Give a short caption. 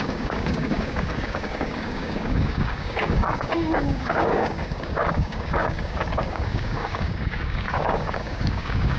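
Wind buffeting an action camera's microphone on a mountain bike descending a rough dirt singletrack, with tyre rumble and the bike rattling and knocking over bumps.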